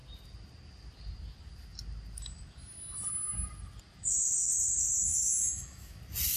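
Outdoor ambience with a low rumble of wind on the microphone, a steady high buzz lasting about a second and a half midway, and a louder hiss about a second long near the end.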